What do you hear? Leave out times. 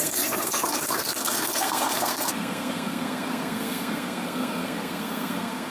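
Water pouring from a container into a hammered aluminium saucepan.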